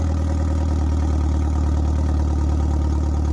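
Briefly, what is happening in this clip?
Citroën 1.6 16V four-cylinder engine idling steadily, moments after firing on its very first start attempt following engine work.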